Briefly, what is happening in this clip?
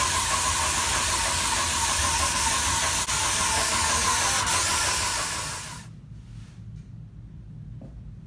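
Texture spray gun fed by a Graco RTX 2500 texture sprayer, spraying knockdown texture onto a ceiling: a loud, steady hiss of air and material over a low hum.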